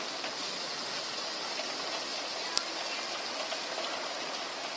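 Heavy rain falling outside an open window, a steady hiss, with a single sharp tick a little before the three-second mark.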